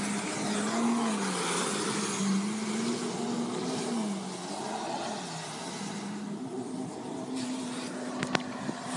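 Yamaha WaveRunner jet ski engine running at speed over the water, its pitch rising and falling several times as the throttle changes, with a rush of water and wind noise. The sound breaks off abruptly just before the end.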